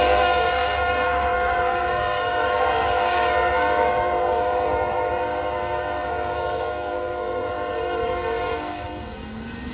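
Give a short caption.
Air horn of CN ES44AC 3807, the lead locomotive of a freight train, sounding two long blasts for a grade crossing.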